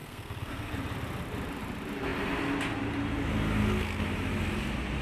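Honda TMX 125 single-cylinder engine turning over for about five and a half seconds, louder in the middle, then stopping abruptly at the end. It will not keep running because the fuel tank has run dry.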